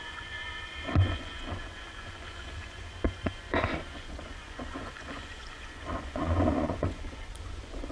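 Paddling sounds from an inflatable kayak: paddle blades dipping and splashing, with a sharp knock about a second in that is the loudest sound, a few lighter clicks a little later, and a longer swell of water noise near the end.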